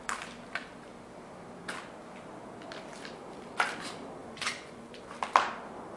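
Footsteps crunching on a debris-strewn floor: irregular sharp crunches, the loudest near the end, over a steady low hiss.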